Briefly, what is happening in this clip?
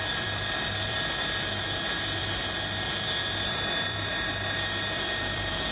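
A turbine helicopter in flight, heard from on board: a steady engine whine over a low, pulsing rotor throb.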